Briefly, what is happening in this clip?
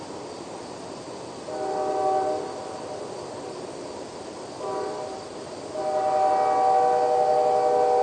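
Freight locomotive's multi-chime air horn sounding a chord in blasts.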